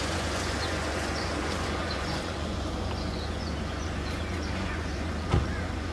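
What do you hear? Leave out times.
Outdoor ambience in wooded temple grounds.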